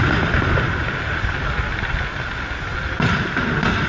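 Aerial firework shells bursting overhead: a sharp bang just after the start, then two more bangs about three and three and a half seconds in, with crackling in between.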